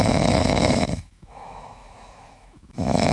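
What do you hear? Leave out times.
Snoring.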